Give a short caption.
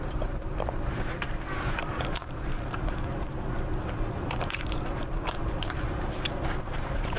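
Close-miked eating sounds: a soft orange bun filled with pumpkin puree is pulled apart and bitten, giving scattered sharp clicks, crackles and mouth sounds. A steady low hum runs underneath.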